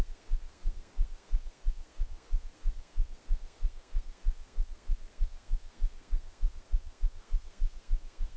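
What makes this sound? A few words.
thudding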